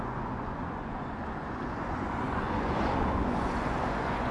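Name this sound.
traffic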